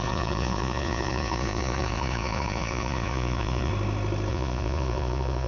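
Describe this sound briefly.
JCB 3DX backhoe loader's diesel engine running steadily with a deep hum throughout.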